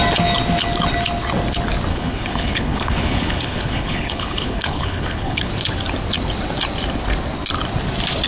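A person chewing and biting into iron-plate grilled chicken wings, with many irregular sharp clicks of eating.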